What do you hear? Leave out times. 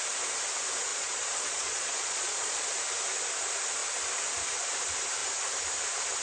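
Steady rush of a small mountain waterfall falling into a rock pool.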